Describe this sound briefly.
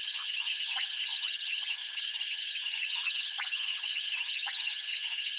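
Night chorus of calling insects: a dense, steady, high shrilling with one constant tone under it and many short chirps scattered throughout.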